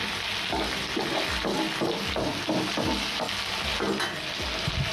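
Vanjaram (seer fish) steaks shallow-frying in oil in a non-stick pan, sizzling steadily, with repeated taps and scrapes of a spatula as the steaks are turned over.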